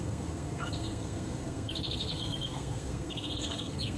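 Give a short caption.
Small songbirds calling.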